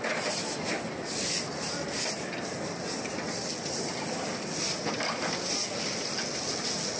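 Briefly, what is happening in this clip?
Dense crowd noise of many people walking and talking at once on a stone courtyard, with scattered clicks and taps.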